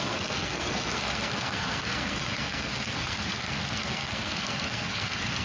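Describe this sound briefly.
Model train of hopper cars rolling past on the layout's track: a steady rush of small metal wheels on rail.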